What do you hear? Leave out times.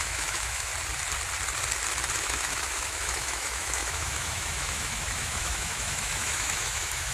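A steady, even hiss like rain or running water.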